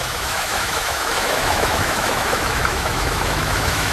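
Car tyre driving through floodwater on a road, giving a steady rushing splash of sprayed water.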